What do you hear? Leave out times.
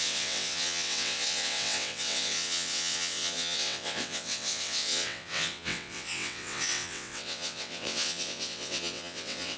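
Steel wire brush scrubbing the old paint off a 1:18 scale model car's metal body, a dense scratching with fast back-and-forth strokes.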